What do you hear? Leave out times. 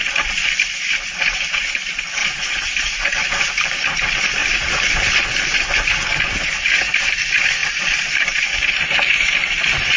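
Sled runners hissing and scraping steadily over snow as a dog-drawn sled glides along the trail, with a fine crackle throughout.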